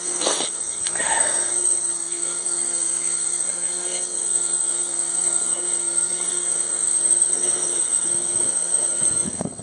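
Electric fuel pump running dry with no fuel flowing through it, a steady hum with a thin high whine. There is a single click about half a second in, and wind buffets the microphone near the end.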